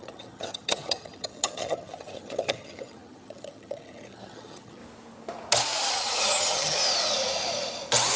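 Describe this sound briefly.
Metal clicks and handling knocks as a blade is fitted onto a portable bandsaw.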